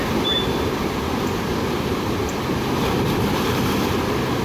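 Water rushing steadily down a steep rock water slide into a pool, with a splash about three seconds in as a slider plunges into the water. A short high squeak sounds about half a second in.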